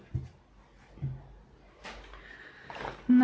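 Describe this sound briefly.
An envelope punch board punching fold notches into patterned card stock: a string of irregular sharp clicks and thunks, with the card rustling and sliding on the desk between punches.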